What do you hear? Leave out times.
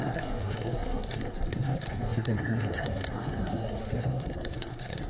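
Underwater reef ambience.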